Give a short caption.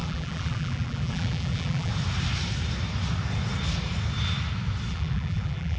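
Airliner's jet engines running in a steady low rumble.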